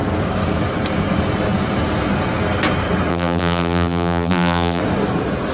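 Steady hum of a running gas furnace, with a sharp click about halfway through, a few lighter clicks and a short knock shortly after.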